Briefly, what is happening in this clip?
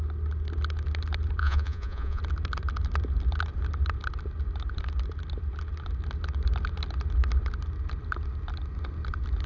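Car driving in heavy rain, heard from inside the cabin: a steady low road and engine rumble under dense, irregular ticking of raindrops striking the car.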